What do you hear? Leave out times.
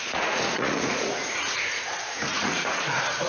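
Boots knocking and scraping on a thick, slippery ice floor.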